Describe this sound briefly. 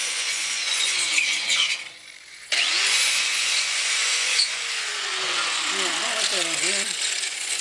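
Angle grinder running against the steel truck frame, its motor whine wavering in pitch as the disc bites into the metal.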